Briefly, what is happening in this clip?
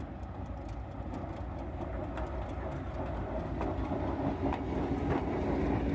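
Arcade & Attica Railroad diesel locomotive No. 113 approaching and passing close by. The sound of its engine and wheels on the rails grows steadily louder.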